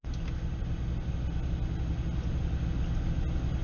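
Car engine idling, heard from inside the cabin as a steady low rumble that starts just after a brief silence at the beginning.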